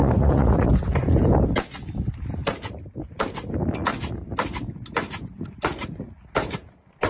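Nine rifle-or-shotgun-type gunshots from a shouldered long gun, fired in a steady string about two-thirds of a second apart, starting about one and a half seconds in.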